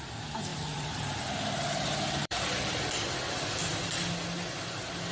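A motorbike engine idling steadily, with a very brief dropout about two seconds in.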